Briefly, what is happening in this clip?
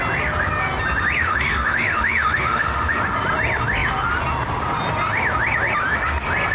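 Funfair din.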